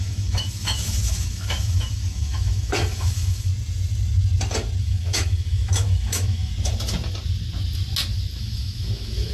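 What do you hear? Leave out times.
Scattered light clinks and knocks of metal pots, a kettle and other kitchenware being handled, over a steady low rumble.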